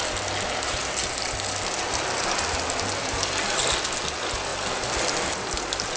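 Raw rice, ham, cheese and egg mixture sizzling steadily in the hot buttered wells of an electric pie maker, with light clicking and scraping from a metal spring-handled cookie scoop as spoonfuls are dropped in and pressed down.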